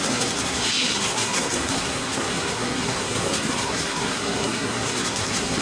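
Plastic spice shaker of dry brisket rub shaken over a raw beef roast, with a short hissy spray of granules about a second in. Under it, a faint steady hum and a faint chirp that rises and falls about three times a second.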